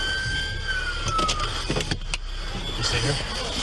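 Roadside traffic sound picked up by a police cruiser's dashcam: a steady low engine rumble with a faint high whine that slides down in pitch about a second in.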